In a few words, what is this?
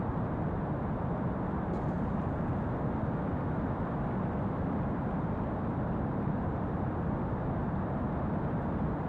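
background noise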